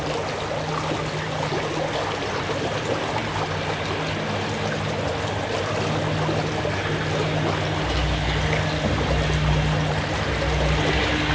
Lonlay-l'Abbaye, France - Summer evening at Abbaye de Lonlay
Listening by the edge of a stream that passes the abbey, campers chat and laugh on the other side by a small derelict barn and occasionally cross over a small pedestrian bridge to use the toilets and return to their tents erected in the abbey gardens. As is the custom in this part of Normandy the bells give a two tone, descending ring for every quarter-of-an-hour that passes. (Fostex FR2-LE and Rode NT4a Stereo Microphone).